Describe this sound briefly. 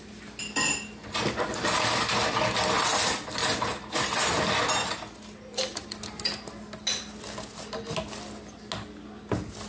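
Green-cheeked conure bathing in a shallow plastic tub of water in a stainless steel sink: irregular splashing and wing flutters, with a few sharp knocks against the tub and sink.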